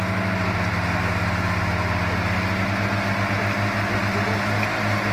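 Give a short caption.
Volvo Bv 202 tracked carrier's engine running steadily as the vehicle wades through deep mud and water, its pitch sagging and recovering slightly.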